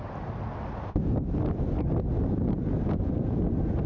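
Steady freeway traffic noise, then about a second in a sudden cut to louder road and wind noise from a camera riding in a moving vehicle on the freeway, with wind buffeting the microphone.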